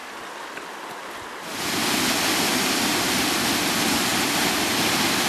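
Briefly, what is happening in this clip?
Running water.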